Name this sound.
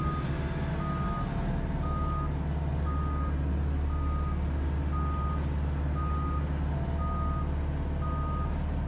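excavator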